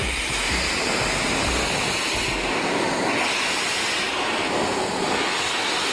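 Loud, steady hiss of steam blowing out from a 1930s Great Western tank locomotive's cylinder drain cocks at the driving wheels. A low rumble under the hiss dies away about two and a half seconds in.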